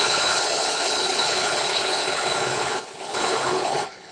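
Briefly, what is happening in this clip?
Angle grinder with a cut-off wheel cutting through a steel axle tube.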